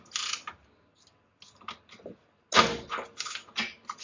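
A short rustle, then a cluster of light clicks and knocks from a ratchet being fitted and worked on the rear differential's drain plug.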